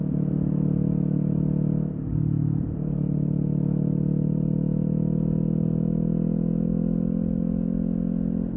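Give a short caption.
Kawasaki Ninja 400's parallel-twin engine through an Akrapovic carbon slip-on exhaust without its dB killer, running at steady revs.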